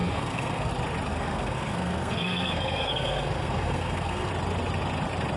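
Steady street noise of a vehicle engine idling, with no thunder clap. A faint high tone pulses briefly about two and a half seconds in.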